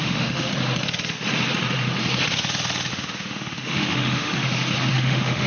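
Small 90cc petrol engine of a kids' go-kart running as the kart drives along, getting louder about three and a half seconds in.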